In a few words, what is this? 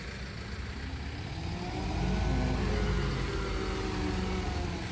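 crane engine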